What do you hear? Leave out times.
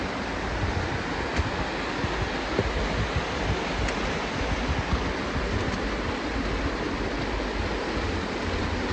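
Mountain creek rushing over rocks in small cascades.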